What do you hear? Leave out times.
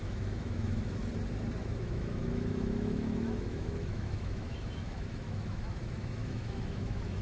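Diesel engines of large intercity coaches running at low revs as a coach manoeuvres slowly, a steady deep rumble with background chatter of people.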